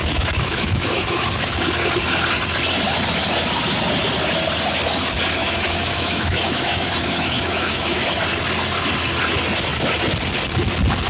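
Cummins ISX inline-six diesel engine running at idle, heard as a steady rushing noise with a low hum; the rush grows a little louder near the end.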